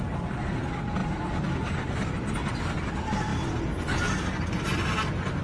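Freight train's tank cars rolling slowly on the rails: a steady low rumble of wheels on track. Two short metallic rattles come about three and a half and four and a half seconds in.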